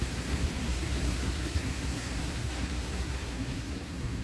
Sound effects > Natural elements and explosions
THUN-Samsung Galaxy Smartphone, CU Boom, Big, Rumble, Distant Static Like Rain Nicholas Judy TDC
A big thunder boom, then rumble with distant static-like rain.
big, boom, distant, Phone-recording, rain, rumble, static, thunder